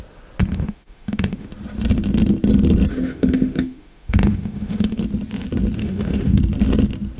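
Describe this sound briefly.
Long fingernails scratching and rubbing across a microphone's metal mesh grille, close up.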